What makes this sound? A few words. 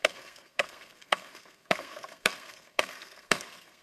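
tomahawk chopping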